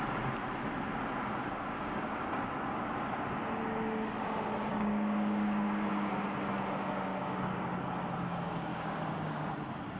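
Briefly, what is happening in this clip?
Tuned Lamborghini Murcielago LP640's V12 engine running in traffic, its pitch rising and falling as it eases on and off the throttle, over heavy road and traffic noise.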